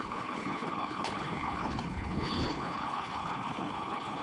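Radio-controlled scale Scania truck hauling a loaded low-loader trailer, its drive running steadily. There is a sharp click about a second in and a short high chirp about two and a half seconds in.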